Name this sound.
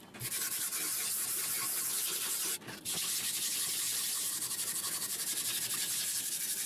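liquid spray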